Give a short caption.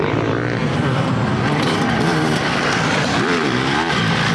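Several off-road racing motorcycles' engines revving, their pitch rising and falling over and over as riders open and close the throttle through the jumps and turns.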